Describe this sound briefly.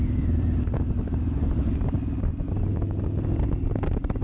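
Motorcycle engine running while being ridden at road speed.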